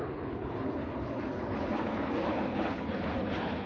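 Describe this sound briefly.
Airbus A320-family jet's twin turbofan engines at takeoff thrust as the airliner climbs out steeply overhead after departure.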